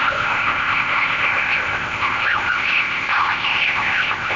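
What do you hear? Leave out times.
A large flock of waterfowl calling on the pond: a dense, unbroken chorus of many overlapping calls.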